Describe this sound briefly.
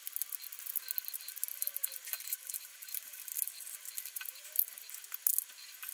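Small plastic clockwork toy car being handled and refitted.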